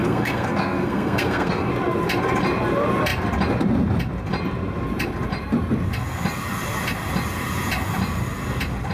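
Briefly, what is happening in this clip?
Metra commuter train running at speed, heard from inside its cab car: a steady rumble of wheels on rail with frequent sharp clicks as the wheels cross rail joints and switches.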